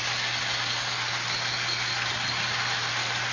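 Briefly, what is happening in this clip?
Battery-powered TrackMaster toy train's small electric motor running steadily, its gears and wheels rattling along plastic track, with a constant low hum.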